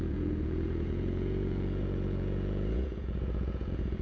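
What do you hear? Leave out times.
BMW S1000RR inline-four motorcycle engine, fitted with an Akrapovic exhaust, running under the rider.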